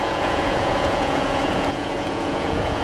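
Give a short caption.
GWR diesel multiple unit standing with its engines idling: a steady hum with a few held tones over a low rumble.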